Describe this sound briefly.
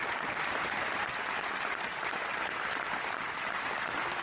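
Audience applauding steadily.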